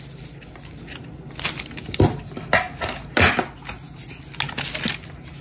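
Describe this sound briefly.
Handling noises at a craft table: rustling and crinkling of the sheet covering the table and the cord, with a few sharp knocks.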